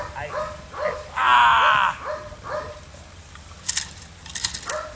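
Belgian Malinois barking and yelping in short repeated bursts, with one long, loud bark about one and a half seconds in; a few sharp clicks near the end.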